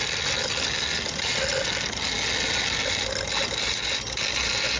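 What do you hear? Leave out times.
Wilesco D36 live-steam toy steam roller running under its own steam, its small engine and gear drive clattering steadily as it rolls over gravel.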